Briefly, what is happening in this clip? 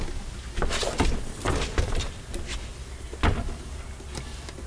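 Scattered light knocks and clicks of an accordion and a small guitar being handled and settled, over a low rumble.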